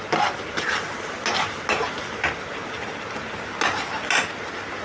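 Metal spatula stirring a thick khoya, milk and sugar mixture in a steel pan, with irregular scrapes and clinks against the pan about every half second.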